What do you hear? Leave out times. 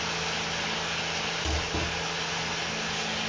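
Diced pork and onion sizzling steadily in a frying pan, over a low, steady hum.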